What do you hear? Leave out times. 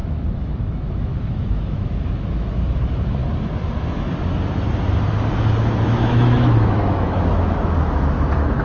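City street traffic: a steady hum of passing cars.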